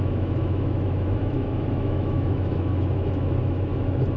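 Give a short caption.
Tractor engine running steadily, heard from inside the cab.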